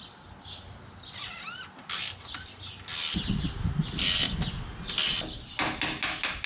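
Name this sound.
hand tools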